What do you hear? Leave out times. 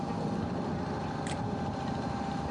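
Electric dirt bike's motor whining steadily while riding, its pitch creeping slowly upward as speed builds, over wind and road noise.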